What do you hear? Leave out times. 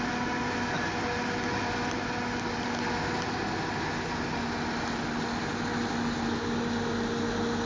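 Claas Jaguar self-propelled forage harvester chopping maize for silage: its engine and chopper running steadily under load, mixed with the John Deere tractor pulling the trailer alongside. A continuous drone with several steady held tones.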